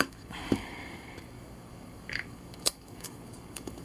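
A few sharp clicks and a brief scraping, about half a second in, as a glued-in iPhone 4 battery is pried up against its adhesive with fingers and a plastic pry tool.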